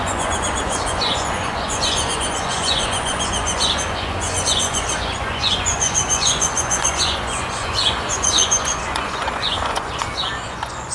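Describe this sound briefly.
Orioles chirping at their nest.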